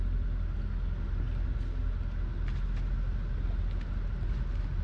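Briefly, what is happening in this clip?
A boat's engine running steadily under way: a continuous low rumble with steady engine tones.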